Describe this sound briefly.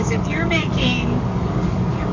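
A woman talking over the steady low drone of a truck's engine and road noise, heard inside the cab while driving.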